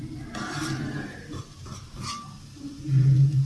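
Spatula stirring and scraping diced potato, carrot and beetroot in a nonstick pan, with a few short scrapes. A low hum, the loudest sound, comes about two and a half seconds in.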